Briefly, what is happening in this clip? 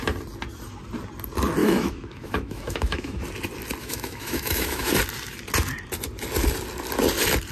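Hands handling a small signature-canvas handbag: its metal zipper being pulled open and the bag and its lining rustling and crinkling, with scattered clicks and scrapes.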